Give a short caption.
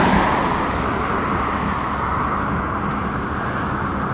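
A car driving past on the street.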